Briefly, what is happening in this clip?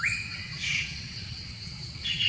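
Forest ambience.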